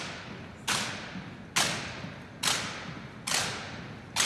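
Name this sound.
footsteps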